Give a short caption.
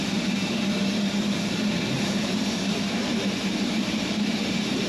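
BR Standard Class 4 2-6-0 steam locomotive 76079 standing at rest, with a loud, steady hiss and roar of escaping steam.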